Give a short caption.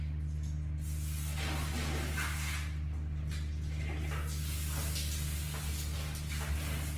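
Water spraying in hissing bursts from a handheld bidet sprayer as a toilet bowl is rinsed, over a steady low hum.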